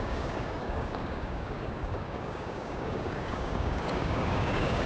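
Wind rushing and buffeting over the microphone of a paraglider in flight, a little louder in the second half as the glider banks into a turn.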